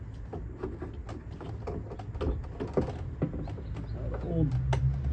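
Scattered light clicks and taps of metal and plastic parts being worked inside a truck door shell as a stuck leftover piece of the old window regulator is freed, mixed with short pitched calls. A steady low hum comes in near the end.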